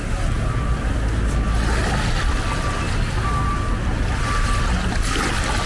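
Seaside outdoor ambience: a steady low rumble with a faint wash of water, two brief swells of noise, and a faint short high beep repeating through it.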